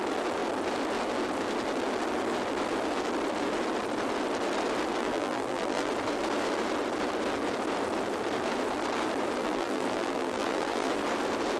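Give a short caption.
Steady rush of wind and road noise from a motorcycle riding along at speed, with no clear engine note standing out.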